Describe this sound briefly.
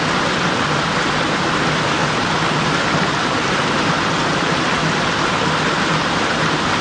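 Mountain stream flowing steadily, an even rush of water.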